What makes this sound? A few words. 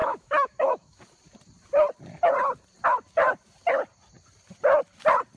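dog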